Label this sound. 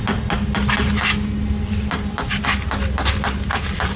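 keel tapping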